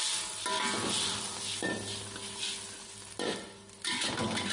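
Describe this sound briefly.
Metal spatula stirring and scraping around a large metal wok.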